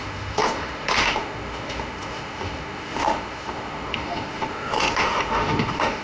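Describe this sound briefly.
Plastic wire-harness connectors being pushed into their sockets on a Samsung washing machine's control board, with wires rubbing on the plastic panel.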